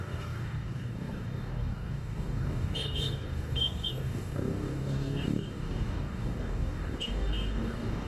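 Busy street traffic: motor vehicle engines running close by in a steady low rumble, with a high horn tooting twice about three seconds in and once more briefly near the end.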